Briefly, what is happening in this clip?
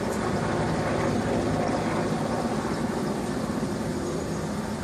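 Helicopter flying nearby.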